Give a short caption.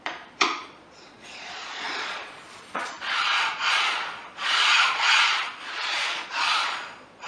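Wooden runner strip rubbing back and forth along the table saw's steel miter slot in a series of short scraping strokes, as it is fitted to the slot. A couple of sharp knocks of wood on the metal table come in between.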